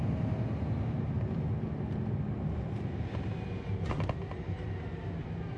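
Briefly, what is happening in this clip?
Caterpillar C13 diesel engine and ZF automatic transmission of a NABI 40-foot transit bus, heard from the rear seats.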